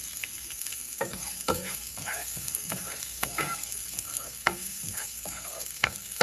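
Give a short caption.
Chopped garlic frying in hot oil in a pan, sizzling, with frequent sharp clicks and knocks as it is stirred.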